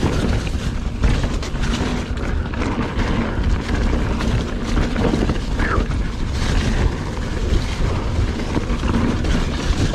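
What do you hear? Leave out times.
Mountain bike coasting fast down a rough singletrack trail: wind rushing over the microphone with the tyres and frame rattling, and sharp knocks as the wheels hit roots and rocks.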